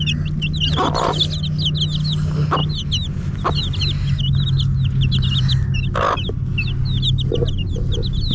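Chickens peeping: many short, high calls overlapping, several a second. A few sharp knocks sound in between, and there is a low steady hum in the first half.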